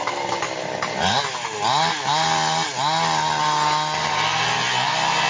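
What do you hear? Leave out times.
Two-stroke chainsaw cutting into a thick felled tree trunk.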